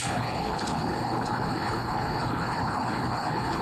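Small handheld torch clicking as it is lit, then its flame hissing steadily as it is played over wet epoxy resin.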